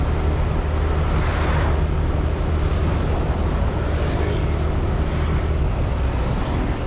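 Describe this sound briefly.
Motorbike engine running steadily while riding along a road in traffic, with road noise throughout.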